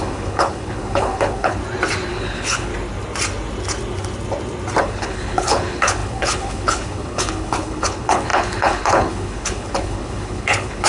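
Metal spoon scraping and clinking against a metal kadhai while slowly stirring gram flour into melted ghee. Irregular clicks and scrapes that come more often in the second half.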